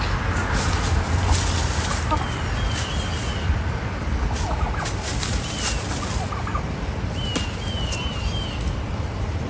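Backyard chickens clucking softly while foraging, with short high chirps repeating in small groups of two or three. A steady low rumble runs underneath.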